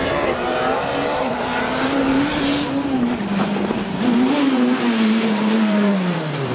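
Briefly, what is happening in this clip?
Rally car engines revving hard at full throttle, the pitch climbing through each gear and dropping at every shift and lift.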